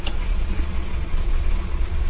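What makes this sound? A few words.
cooking pot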